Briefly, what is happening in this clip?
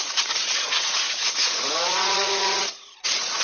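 Compressed-air blow gun blasting dust out of a space heater's fan and motor: a loud hiss in three long bursts.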